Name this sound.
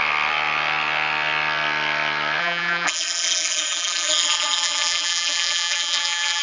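impact driver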